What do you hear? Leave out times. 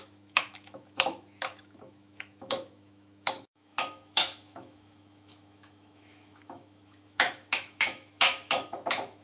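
Irregular clicks and knocks of a stainless steel mixer-grinder jar and a glass mixing bowl as green marinade is emptied out of the jar and worked into the chicken by hand.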